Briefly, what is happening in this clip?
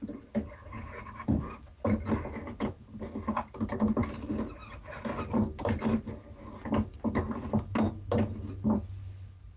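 Hands working the metal parts of a 1940s Peter Pan Model 1 sewing machine.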